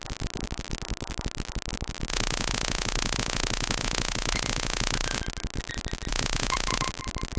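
Loud, steady static-like noise filling every pitch, with a few faint high tones coming through near the end.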